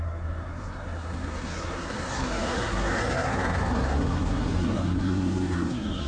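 A road vehicle passing on an asphalt road, its tyre and engine noise swelling to a peak about halfway through and then fading, over a steady low hum.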